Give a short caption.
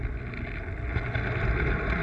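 Lionel toy train running on three-rail tinplate track: a steady electric motor hum and wheel rumble with scattered clicks from the rails.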